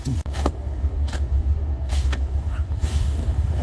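Steady low rumble of wind on the microphone in an open field, with a few short rustling noises.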